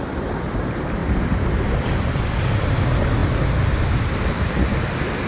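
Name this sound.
ocean waves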